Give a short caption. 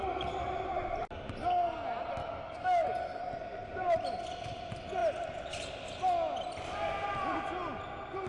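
Basketball dribbled and bouncing on a hardwood gym floor in repeated sharp knocks, with many short squeaks of sneakers on the court. Players' voices call out throughout, echoing in the large gym.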